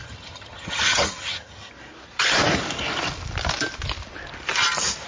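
Gravel raked out of the back of a small trailer, pouring and sliding onto the ground in three surges: a smaller one about a second in, the loudest about two and a half seconds in, and another near the end.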